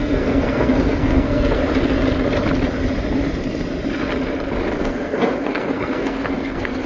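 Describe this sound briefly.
Mountain bike rolling along a dirt trail: steady tire noise and wind rushing over a chest-mounted camera, with scattered small rattles and clicks.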